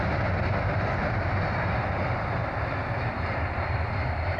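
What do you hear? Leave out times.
CSX diesel locomotives running and moving away along the track: engine rumble and wheel-on-rail noise fading steadily.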